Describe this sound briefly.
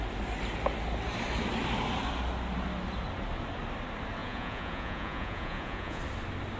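Road traffic: a steady hum of cars on the adjacent street, swelling several times as vehicles pass.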